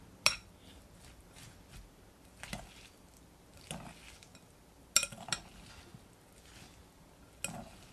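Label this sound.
tongs and cling wrap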